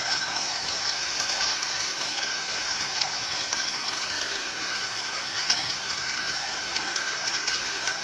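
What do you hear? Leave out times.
Model electric train running on the layout's track: a steady whine from its small electric motor over the rolling noise of its wheels on the rails.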